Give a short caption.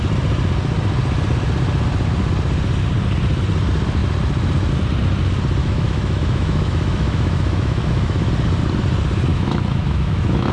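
Motorcycle engines running steadily.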